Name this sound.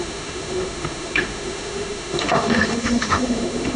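multimeter probe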